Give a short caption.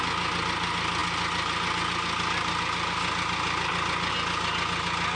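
An engine idling steadily.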